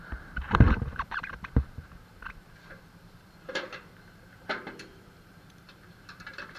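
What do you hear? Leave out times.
Irregular knocks and clunks from a motorcycle being moved and parked in a garage.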